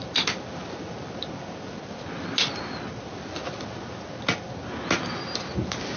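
Sharp plastic clicks, four or five spaced a second or two apart, from the parts of a Transformers F-14 Tomcat figure being moved and snapped into place during its transformation.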